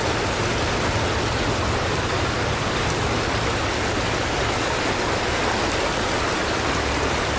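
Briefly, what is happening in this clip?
Creek water rushing steadily over rocks in a shallow riffle.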